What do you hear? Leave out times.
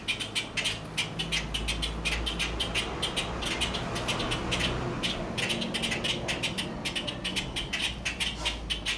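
A flock of birds in a tree clamouring.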